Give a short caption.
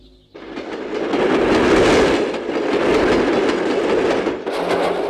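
A fast train running close past: a loud, steady rush of carriages and wheels on the rails.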